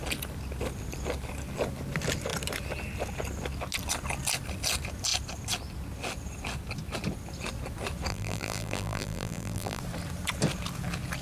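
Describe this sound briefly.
A person chewing and crunching food close to the microphone.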